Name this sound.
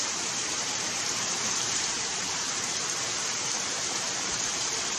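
rain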